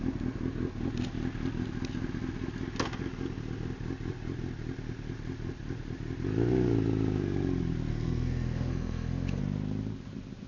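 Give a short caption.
Honda CBR1000RR inline-four through a Two Brothers aftermarket exhaust, idling with a steady pulse.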